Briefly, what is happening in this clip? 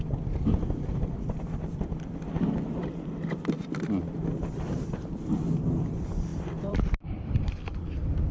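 A boat motor hums steadily at low pitch, with indistinct voices now and then.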